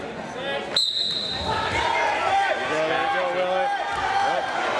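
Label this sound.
whistle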